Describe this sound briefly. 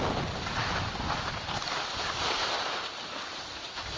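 Skis carving and scraping over packed snow through a run of turns.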